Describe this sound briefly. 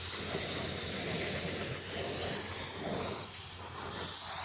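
Steady hiss of a handheld gas torch flame heating a tractor flywheel's ring gear so it expands to go on.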